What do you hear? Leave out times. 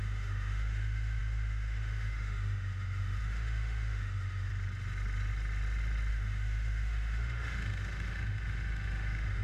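Go-kart engine idling right under the onboard camera, steady.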